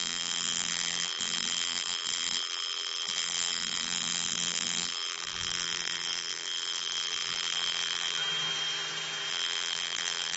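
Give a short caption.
Ryobi cordless angle grinder switched on.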